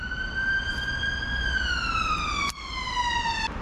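Baitcasting reel spool spinning as line pays out during a cast, giving a high whine. The whine rises slightly, then falls steadily in pitch as the spool slows, and cuts off suddenly near the end when the spool stops. A single sharp click comes about two-thirds of the way through.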